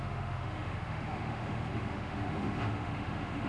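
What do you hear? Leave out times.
New Holland T6050 tractor's diesel engine running steadily as its front loader lifts and curls a bucket of dirt.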